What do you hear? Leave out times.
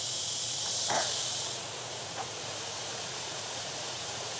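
Carpet-cleaning extraction wand hissing steadily as it sprays and vacuums a rug.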